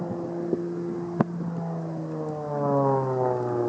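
Engine and propeller of an aerobatic propeller plane flying overhead. The drone holds steady at first, then falls in pitch through the second half as the plane comes out of its manoeuvre. A single sharp click comes about a second in.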